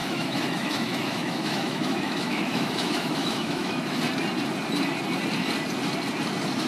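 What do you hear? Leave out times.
Carnival ride running at speed: its cars rolling round the track with a steady rumble and rattle.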